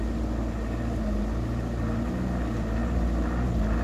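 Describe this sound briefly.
Isuzu Elf minibus's diesel engine running at low speed as it approaches over a rough stone track, growing steadily louder, its pitch wavering up and down with the throttle.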